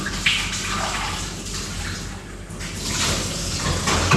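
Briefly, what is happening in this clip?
Dishwashing at a kitchen sink: water running and splashing.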